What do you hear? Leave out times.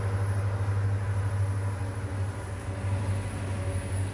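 Freight train approaching and passing.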